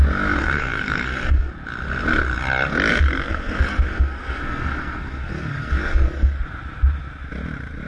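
Motocross dirt bike engine revving up and down as the bike is ridden along the track, heard over heavy wind buffeting on a helmet-mounted camera.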